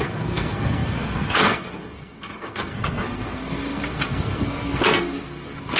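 Hitachi EX200 hydraulic excavator running with a steady low rumble as it swings its boom. It is broken by three short, sharp, loud bursts of noise, the first about a second in and two close together near the end.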